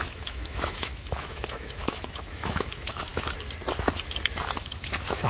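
Footsteps on a dry dirt trail strewn with fallen leaves: an irregular run of soft crunches and clicks over a low steady rumble.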